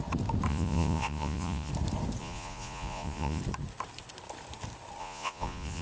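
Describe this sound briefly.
Hoofbeats of a paint horse loping under saddle on soft arena dirt: an uneven dull thudding with scattered sharp clicks.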